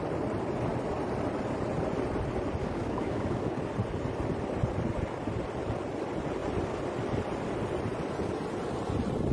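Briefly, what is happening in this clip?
Rain-swollen floodwater rushing over a rocky bed in white-water rapids.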